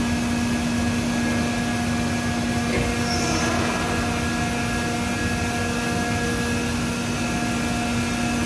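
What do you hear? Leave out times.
CNC oscillating-knife leather cutting machine running: a steady hum under an even noise, with three short clicks spread through.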